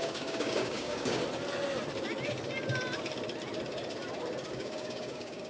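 Mack Rides spinning coaster car running on its steel track: a dense, steady rattle with a thin steady whine beneath it, and one sharp knock about a second in.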